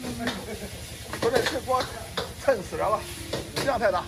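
Rice noodles sizzling in a wok as they are stir-fried, with a metal spatula scraping and knocking against the wok now and then.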